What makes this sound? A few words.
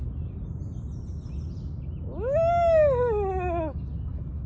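dog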